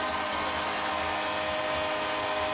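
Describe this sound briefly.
Hockey arena crowd cheering a hat-trick goal, with a steady sustained multi-tone sound held over the cheering throughout.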